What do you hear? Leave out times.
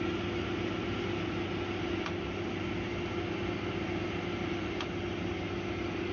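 100 W laser cutter's machinery running with a steady multi-tone hum.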